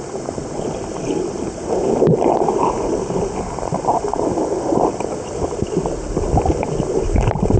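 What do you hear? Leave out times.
Underwater sound through a camera housing.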